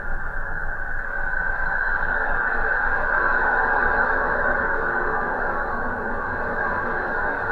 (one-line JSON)
{"title": "Jasonys, Lithuania, inner sounds of viaduct", "date": "2016-10-20 14:40:00", "description": "contact microphones on metalic constructions of abandoned viaduct", "latitude": "55.49", "longitude": "25.53", "altitude": "139", "timezone": "Europe/Vilnius"}